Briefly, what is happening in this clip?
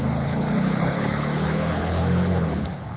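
Chevrolet S-10 Blazer's swapped-in 5.3 V8 pulling away and accelerating: a low rumble.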